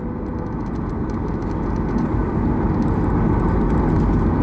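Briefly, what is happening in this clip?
A Boeing 737-800's CFM56 turbofan engines heard from inside the cabin while taxiing.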